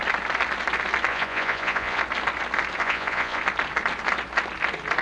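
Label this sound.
applause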